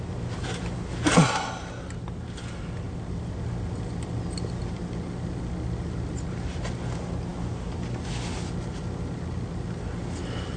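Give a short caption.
A steady low machine hum, with a few clicks and scrapes of a metal transmission part being handled.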